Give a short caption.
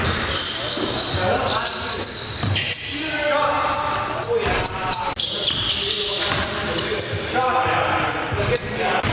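A basketball dribbling and bouncing on a hardwood gym floor, with players' voices echoing in a large hall.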